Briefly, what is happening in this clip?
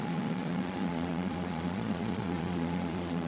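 Passenger ferry's engines running steadily under way, a constant low drone with a faint steady whine above it.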